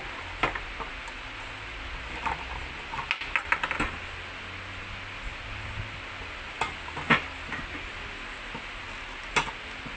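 Parts of a children's tricycle being handled and fitted together on a tabletop: scattered clicks and knocks as the front fork and wheel are joined to the frame, the sharpest about seven and nine seconds in.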